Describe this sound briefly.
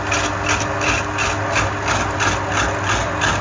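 Wood lathe motor running steadily while a hand-held turning tool cuts into a spinning wooden cylinder.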